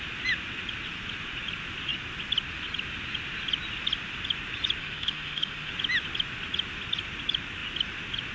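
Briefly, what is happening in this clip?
Ospreys calling.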